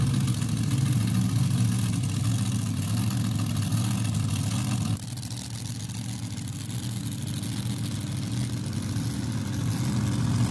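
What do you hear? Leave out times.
Sand drag racing engines running at a steady idle with a low rumble.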